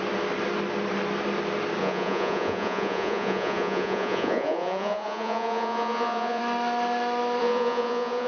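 A steady hum, then about halfway through the JET JJP-8BT jointer/planer's 13-amp motor is switched on. Its 9000 RPM cutterhead spins up in a quickly rising whine that levels off into a steady high whine at full speed, ready for a planing pass.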